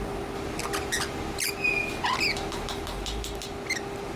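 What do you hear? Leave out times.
Blue-headed pionus parrot making scattered sharp clicks and short high squeaky chirps.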